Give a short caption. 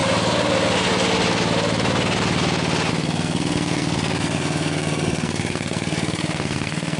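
Small engine of a homemade ice resurfacer running steadily as the machine drives laps around the rink.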